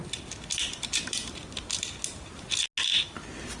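Scattered light clicks and taps of metal nuts and bolts and hard 3D-printed plastic parts being handled as nuts are fitted by hand.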